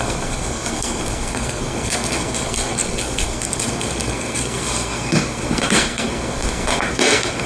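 Dry barbecue rub shaken from a plastic shaker bottle onto chicken thighs in a foil pan, a faint sprinkling. From about four and a half seconds in come a run of sharp clicks and knocks as the plastic shakers are handled and set down.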